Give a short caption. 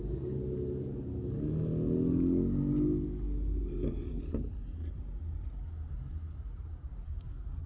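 Car engine running.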